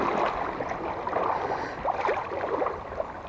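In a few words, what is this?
river water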